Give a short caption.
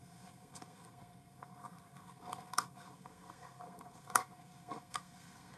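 Folded card stock handled and pressed by hand.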